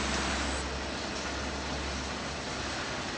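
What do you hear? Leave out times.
Palletizing line machinery running with a steady low hum and rolling noise as a pallet of corrugated board sheets travels along the roller conveyor.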